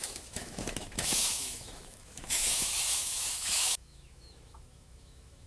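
Rustling and crunching of dry straw and bamboo leaves being walked over and disturbed, with scattered clicks. It gets louder and fuller about half a second in and stays loud until about three and a half seconds in, then drops to quieter, occasional crackles.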